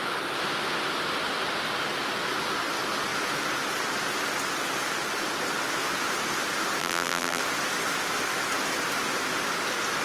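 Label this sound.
rain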